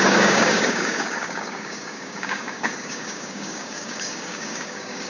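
Petrol walk-behind lawn mower engine running, loud and close at first, then growing fainter about a second in as the mower is pushed away across asphalt.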